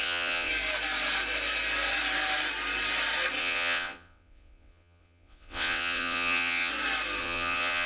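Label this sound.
circular saw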